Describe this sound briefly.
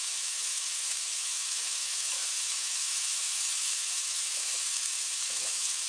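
Pork and vegetables sizzling steadily in a stone-coated wok as they stir-fry, with a few brief knocks.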